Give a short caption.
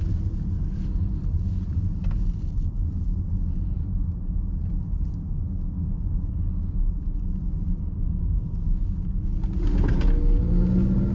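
Mercedes-Benz EQS 580 electric car driving at speed, heard from inside: a steady low road and wind rumble.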